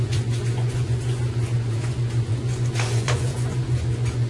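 A steady low electrical hum, with a few faint crackles and clicks of paper tape being pulled and pressed around a gauze dressing on a toe.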